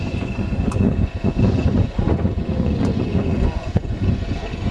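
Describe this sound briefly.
Indistinct voices of people talking, with a faint, steady high-pitched engine whine from a radio-controlled model plane flying in to land.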